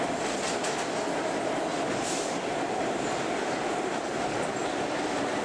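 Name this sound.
subway train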